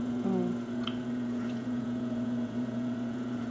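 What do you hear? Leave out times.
Electric pottery wheel running with a steady hum while wet clay is thrown on it.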